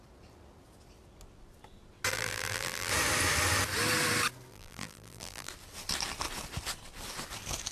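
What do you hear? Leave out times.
Layers of an old, brittle bicycle seat cover of fabric and leather being pulled apart by gloved hands, with irregular crackling, tearing and small sharp clicks.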